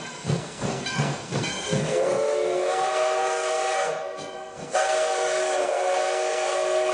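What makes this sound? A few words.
steam locomotive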